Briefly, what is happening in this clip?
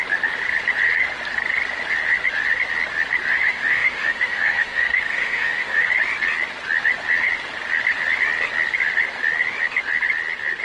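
A dense chorus of many frogs calling together, a continuous mass of overlapping trills at one steady pitch. It starts suddenly out of silence.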